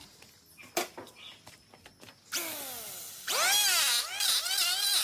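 Electric hand planer starting about two and a half seconds in and cutting across a wooden tree root; its motor pitch dips and recovers again and again as the blades bite into the wood. A single sharp knock about a second in.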